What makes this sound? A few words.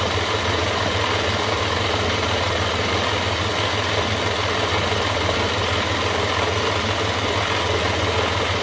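milling machine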